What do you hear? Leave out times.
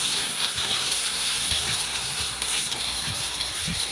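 Sliced shallots, garlic, dried anchovies and chilli sizzling in hot oil in a wok as they are sautéed. The silicone spatula stirs them, with scattered light scrapes and taps against the pan.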